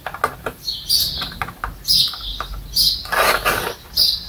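Small clicks and knocks of hard plastic as a PVC figure is pressed onto its plastic stand, with a brief scrape about three and a half seconds in. A bird chirps about once a second in the background.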